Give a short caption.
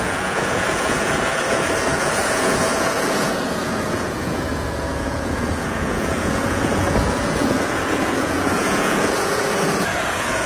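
Heavy diesel road-construction machinery working gravel, running steadily.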